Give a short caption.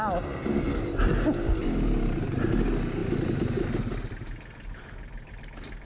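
Yamaha YZ250 two-stroke single-cylinder dirt bike engine being ridden on a trail. The revs rise and fall constantly as the throttle is worked.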